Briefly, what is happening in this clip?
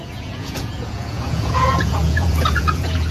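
Young free-range village chickens, lying with their legs tied, clucking and now and then squawking, over a low steady hum.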